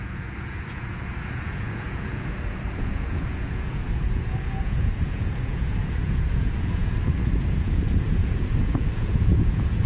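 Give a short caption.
Wind buffeting the microphone of a phone carried on a moving electric motorcycle.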